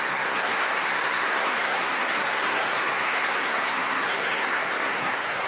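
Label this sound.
applause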